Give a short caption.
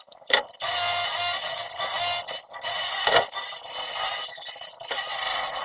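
Plastic PP-R water pipes scraping and knocking as they are handled by hand, with a few sharp knocks among the scratchy rubbing.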